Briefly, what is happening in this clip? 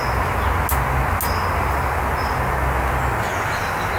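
Workshop room tone: a steady low hum under a light hiss.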